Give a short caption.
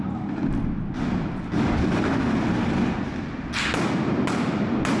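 Gunfire inside a large concrete hall: about ten sharp rifle shots in an irregular series, each echoing.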